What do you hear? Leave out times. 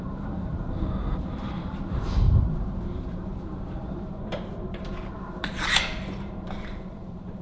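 Low rubbing and shuffling handling noise.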